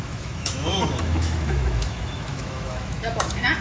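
Low rumble of passing street traffic that swells about a second in and eases off after two seconds, with a short hum from a voice over it and a few brief spoken sounds near the end.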